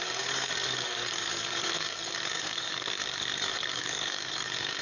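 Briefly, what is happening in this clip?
Electric angle grinder with a toothed wood-carving disc running continuously and grinding into a walnut block. The motor's pitch dips and recovers several times as the disc is pressed into the wood. Some of the disc's teeth are knocked off, so it grinds rather than digging in fast.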